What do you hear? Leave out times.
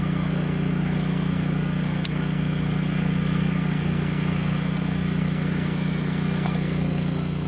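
An engine running steadily at an unchanging speed, a constant low hum that holds throughout.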